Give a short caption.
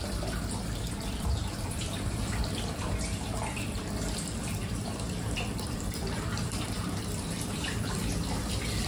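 Hot-spring water running steadily from a stone spout into a stone bath, with small drips and splashes.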